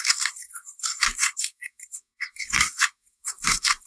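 Guinea pig chewing on a corn cob up close: an irregular run of crisp crunches as it bites off and chews kernels, the heaviest crunches in the second half.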